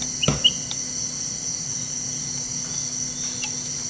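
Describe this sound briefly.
Steady high-pitched insect chirring, like crickets, with scattered light taps and short faint chirps.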